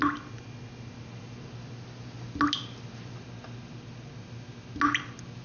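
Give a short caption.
Water dripping slowly and evenly.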